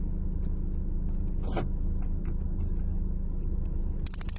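Car engine idling steadily, heard from inside the cabin, with a short rapid clicking rattle near the end.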